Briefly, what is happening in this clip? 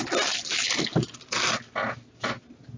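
Product packaging being torn open and crinkled by hand.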